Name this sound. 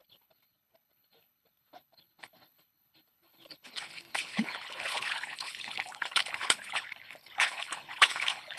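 water splashing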